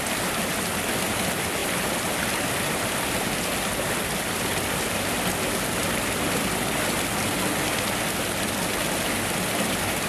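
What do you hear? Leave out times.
Small cascade of water spilling over mossy rocks into a shallow pool: a steady, hissing splash with no let-up.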